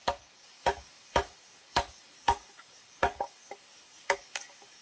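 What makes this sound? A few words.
wood chopping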